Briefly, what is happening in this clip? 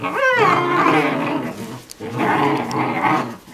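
Two Alaskan Malamute puppies play-fighting, growling and whining almost without a break.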